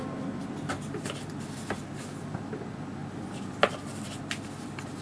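Light scratching of a hake brush working on watercolour paper, with a few small clicks, the sharpest about three and a half seconds in.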